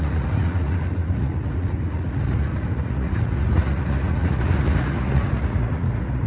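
Steady low rumble of a car driving, heard from inside the cabin, with no breaks or sudden sounds.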